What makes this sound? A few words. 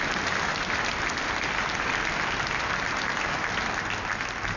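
crowd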